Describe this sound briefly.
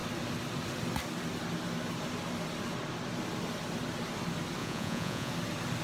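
Teriyaki salmon frying in a pan on a lit gas burner, a steady sizzle under a low steady hum.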